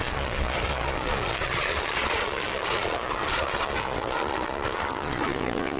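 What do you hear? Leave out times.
Canadair CT-114 Tutor jets flying past, their turbojet engines making a loud, steady rush of jet noise.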